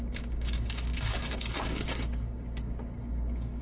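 Trading cards being handled and flipped: a run of short cardboard slides, flicks and taps, busiest and loudest in the first two seconds, then a few faint ticks.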